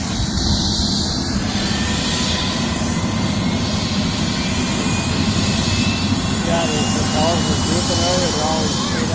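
Medical helicopter running on the ground ahead of take-off: a steady low rumble with a thin high whine that slowly rises in pitch.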